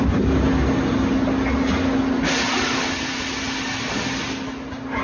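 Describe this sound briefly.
In-mould labelling robot cell and moulding machine running: a steady mechanical hum under continuous machine noise.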